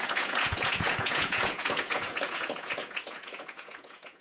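Audience applauding with many irregular hand claps, dying away over the last second or so.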